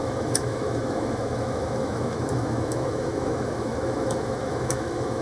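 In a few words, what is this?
lock pick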